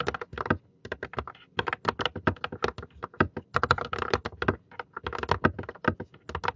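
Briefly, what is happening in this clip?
Fast typing on a pink backlit mechanical keyboard.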